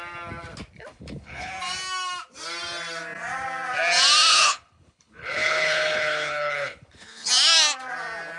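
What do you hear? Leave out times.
Lambs bleating over and over as a lamb is held for tail docking and vaccination: about a dozen loud, wavering calls at more than one pitch.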